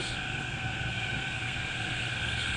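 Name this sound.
paper cutting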